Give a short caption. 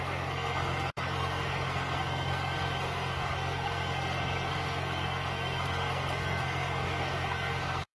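Stick welding arc crackling steadily over the low drone of an engine-driven welder.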